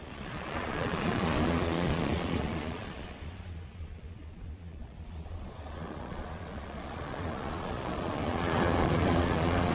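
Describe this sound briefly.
Road traffic passing.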